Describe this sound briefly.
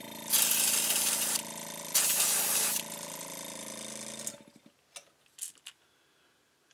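Airbrush spraying paint in three hissing bursts.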